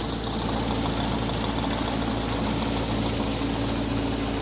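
Belt-driven wheat thresher running while threshing, a steady machine drone over a dense hiss.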